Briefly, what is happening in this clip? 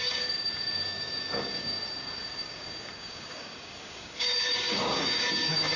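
Telephone bell ringing.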